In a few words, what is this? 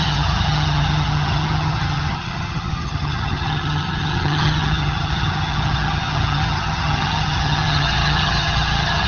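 tractor engine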